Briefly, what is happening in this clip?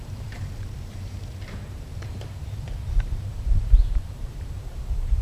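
Knocks and rattles from a mountain biker moving over rocks, over a low rumble of wind on the helmet-camera microphone.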